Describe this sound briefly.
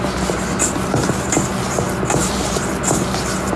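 Dough being kneaded by hand in a stainless steel bowl: soft rubbing and folding.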